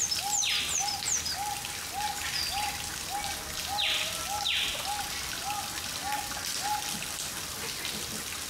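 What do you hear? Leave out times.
Rainforest ambience of calling animals.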